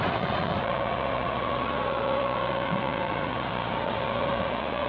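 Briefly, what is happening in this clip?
Massey Ferguson 385 tractor's diesel engine running hard under heavy load, pulling a trolley loaded with sugarcane. The engine note is steady.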